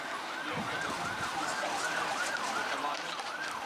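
Emergency vehicle siren on a fast yelp, its pitch rising and falling about two and a half times a second.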